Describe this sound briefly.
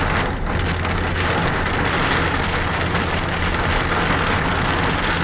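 Rain falling steadily on a moving car's roof and windscreen, heard from inside the cabin, with the hiss of tyres on the wet road and a steady low engine hum beneath it.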